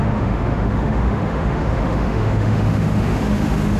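Steady low rumble of distant road traffic, with no distinct events.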